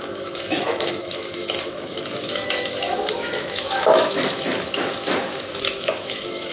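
Margarine melting and sizzling in a little hot oil in a nonstick wok, stirred with a silicone spatula; a faint crackle with small clicks, and one louder knock about three and a half seconds in.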